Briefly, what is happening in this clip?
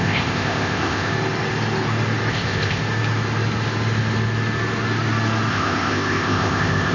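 Diesel engines of an asphalt paver and the dump truck feeding it running steadily, a constant low hum with scattered faint clicks.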